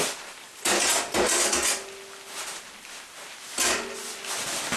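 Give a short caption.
A sheet-metal woodstove stovepipe being worked loose and pulled out through the tent's roof plate. It makes repeated scraping and rattling metal sounds.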